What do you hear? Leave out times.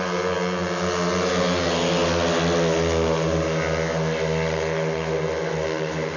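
Three speedway bikes' single-cylinder 500 cc methanol engines running flat out in a race.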